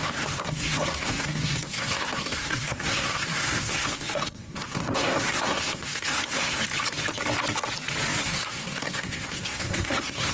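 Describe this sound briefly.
Hands crushing and crumbling gritty charcoal: loud, continuous crunching and crackling. It starts as dry, dusty charcoal breaking apart and goes on with soaked charcoal chunks squeezed and broken up in water.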